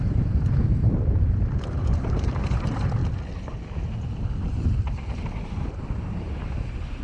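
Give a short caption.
Wind buffeting the action-camera microphone as a Cube Stereo mountain bike rolls down a dry dirt and gravel trail, with tyres crunching over loose stones and the bike rattling.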